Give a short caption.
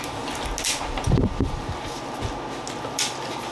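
Crab-leg shells snapping and cracking as gloved hands break them apart, with scattered crunching and chewing sounds.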